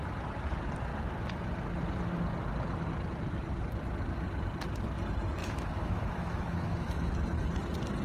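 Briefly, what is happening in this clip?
Suzuki Carry DB52T kei truck's small three-cylinder engine idling steadily.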